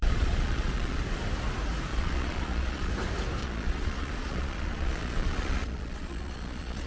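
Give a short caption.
City road traffic on wet streets.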